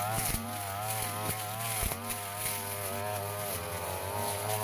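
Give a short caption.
A Yasuka backpack brush cutter's engine runs continuously as it cuts grass and weeds, its pitch wavering up and down as the cutting head meets the vegetation. Scattered sharp ticks sound over the engine.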